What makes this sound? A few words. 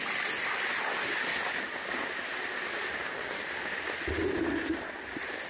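wind and snow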